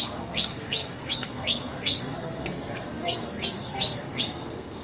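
A small bird calling a rapid series of short, downward-sweeping chirps, about three a second: a run of six, a pause of about a second, then four more.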